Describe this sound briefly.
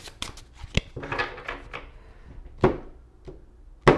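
A deck of tarot cards being shuffled by hand: a run of quick riffling clicks and card snaps.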